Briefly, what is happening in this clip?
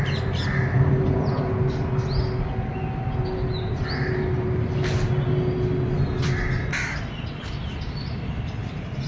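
Crows cawing a few times, with small birds chirping, over the low rumble and hum of an aeroplane passing overhead that slowly fades.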